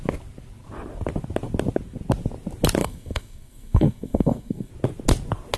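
Irregular clicks and knocks of fingers handling the plastic receiver of a Drozd MP-661K airgun and pressing at a small switch on its side, with the loudest knocks a little past the middle and near the end.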